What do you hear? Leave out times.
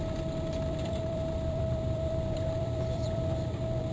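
Cabin noise of a Boeing 777-300ER on its landing roll: a loud, steady rumble with one constant high tone over it, slowly easing as the aircraft slows down on the runway.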